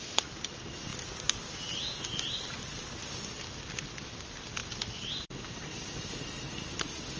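Wood campfire crackling, with a few sharp isolated pops, over a steady high-pitched background hiss and three short bird chirps.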